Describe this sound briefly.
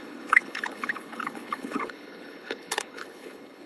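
Thin plastic bag crinkling and crackling as hands squeeze and fold it.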